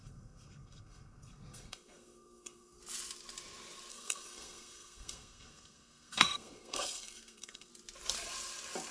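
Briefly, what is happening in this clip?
Kitchen cooking sounds: pots, pans and utensils clinking and clanking.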